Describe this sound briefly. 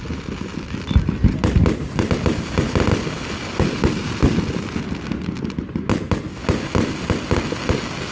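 Fireworks display: aerial shells bursting in a dense, irregular barrage of sharp bangs.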